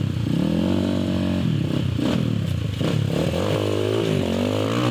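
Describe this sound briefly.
Trail dirt bike engine revving up and down in short surges.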